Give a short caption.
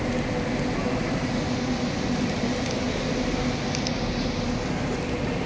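Steady traffic hum from vehicles on the road, a continuous drone with a few brief clicks.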